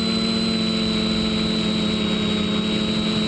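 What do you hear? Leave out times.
Quadcopter's electric motors and propellers, recorded onboard.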